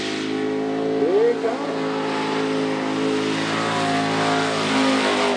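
Race truck engine running hard at steady high revs, with a short rising rev about one and a half seconds in.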